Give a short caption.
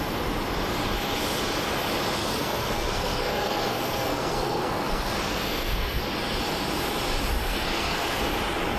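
Aircraft engine noise: a loud, even rush with a steady high whine running through it.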